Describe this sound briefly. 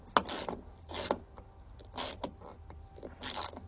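Ratcheting hand screwdriver driving screws into a plywood deck patch.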